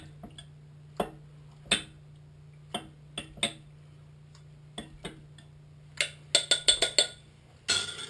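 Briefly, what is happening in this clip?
Kitchen clatter of containers, glass jars and dishes being handled on a countertop.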